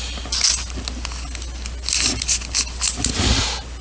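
A trading card being handled with a thin clear plastic penny sleeve: a few short crinkles of the plastic, then a longer soft sliding swish near the end as the card goes into the sleeve.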